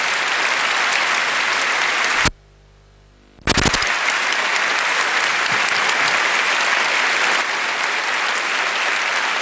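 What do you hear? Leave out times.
Large audience applauding, a dense and steady clapping.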